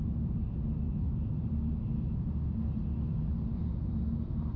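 Steady low rumble of a Shinkansen Nozomi bullet train running at speed, heard inside the passenger cabin.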